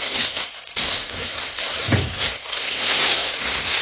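Thin plastic bag crinkling and rustling as a mini desktop computer is pulled out of it, with a soft bump about two seconds in.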